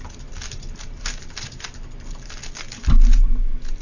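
Keyboard typing: light, irregular clicks. About three seconds in, a heavy low thump rumbles for about a second and is the loudest sound.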